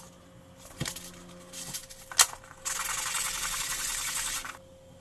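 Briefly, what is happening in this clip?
Restoration workshop handling.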